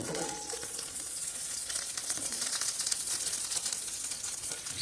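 Butter sauce sizzling in a hot frying pan, a steady fine crackle.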